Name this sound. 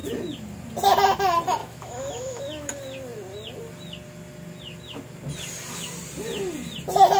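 toddler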